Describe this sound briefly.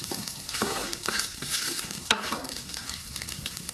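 Crumbled mull dough frying in a black iron pan with a steady hiss, stirred and scraped by a wooden spatula that clicks and taps against the pan many times.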